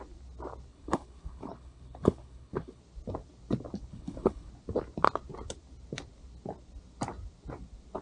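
Footsteps on a dry dirt and rocky trail, about two steps a second.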